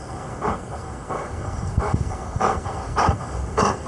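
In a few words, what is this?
dog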